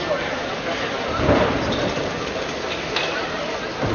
stuttgart, kleiner schlossplatz
sunday on the Kleiner Schlossplatz
Stuttgart, Germany